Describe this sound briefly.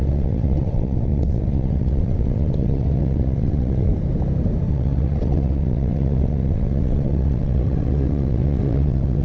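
Honda CRF250L's single-cylinder engine running steadily as the dirt bike rides slowly along a rough trail, with rumble and clatter from the bike over the ground.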